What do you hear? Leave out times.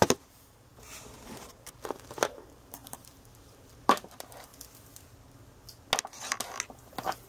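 Handling noise: irregular spells of plastic rustling and crinkling, broken by a few sharp clicks and knocks, as the multimeter's test leads and the camera are handled and set down.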